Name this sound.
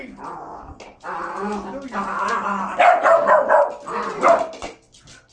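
dog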